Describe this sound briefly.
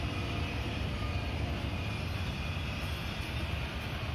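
Double-stack intermodal freight train's well cars rolling past.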